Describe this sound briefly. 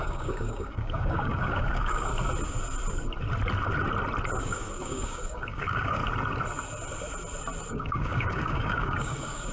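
A diver's breathing heard underwater: a short hiss of breath in.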